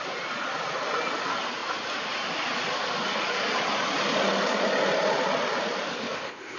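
A passing vehicle heard as a rushing noise. It builds to a peak about four and a half seconds in, then drops off sharply near the end.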